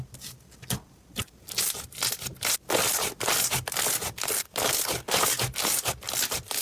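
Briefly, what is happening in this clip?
Slime being pressed and squeezed by hand, giving rapid wet clicks and pops as trapped air bursts.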